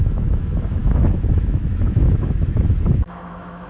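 Wind buffeting the microphone on the deck of a moving boat, over the rush of water. Near the end it cuts abruptly to a quieter steady low hum.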